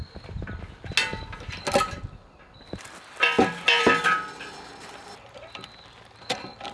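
Metal clanks, clinks and chain rattle from a chain-and-ratchet woven-wire fence stretcher being released and taken off the stretcher bar: scattered sharp metal knocks with short ringing, loudest about three and a half seconds in.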